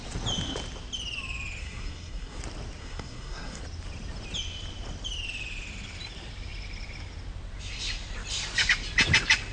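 A bird whistles short falling notes, twice over. Then, about seven and a half seconds in, a spurfowl breaks into loud, rapid, harsh cackling: its alarm call, the sign of a predator nearby, which the guide takes for a leopard, lion or bird of prey.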